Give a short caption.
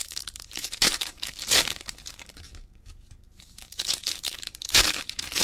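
Trading-card pack wrappers being torn open and crinkled, one pack after another.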